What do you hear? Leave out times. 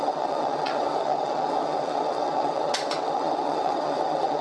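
Gas forge burner running with a steady roar while a file-steel chisel heats to quenching temperature.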